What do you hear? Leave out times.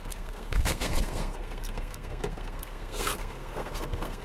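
Eating sounds: a plastic spoon scraping and clicking in a foam takeout box.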